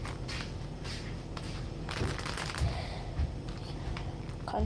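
Grapes being handled and moved about on a plate: light, scattered clicks and rustles. Near the end a girl's voice starts a short held sung note.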